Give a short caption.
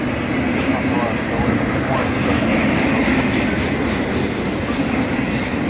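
Double-stack intermodal freight cars rolling past at speed: the steady noise of steel wheels on rail.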